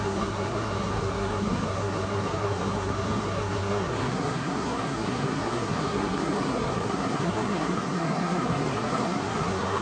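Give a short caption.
Class 43 HST power car's diesel engine running beside the platform, a steady low hum with a held tone above it.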